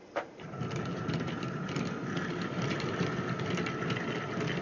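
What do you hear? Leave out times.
Tri-ang model railway goods wagons rolling along sectional track: a few scattered clicks and squeaks.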